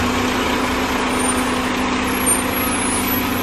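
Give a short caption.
Diesel engine of a Mack front-loader garbage truck running steadily, with a few faint knocks and a brief air hiss.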